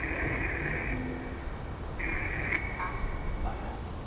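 Ghost box (spirit box) radio sweeping the bands, giving two bursts of hiss about a second long each, with faint broken radio sound between them.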